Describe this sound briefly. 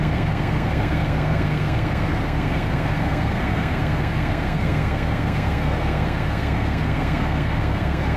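Fire trucks' engines idling, a steady low hum.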